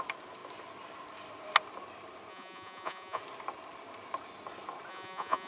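Scattered sharp ticks and taps, about a dozen, the loudest about one and a half seconds in, over a faint steady background with a few faint high chirps.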